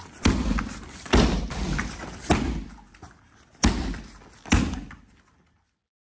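Kicks smacking against a handheld taekwondo speed target (kick paddle): five sharp slaps, roughly a second apart.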